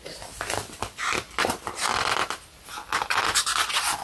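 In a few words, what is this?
book page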